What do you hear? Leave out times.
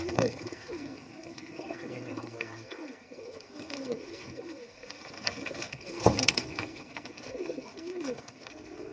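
Several domestic pigeons cooing together, many overlapping coos that rise and fall in pitch. A few sharp knocks cut through.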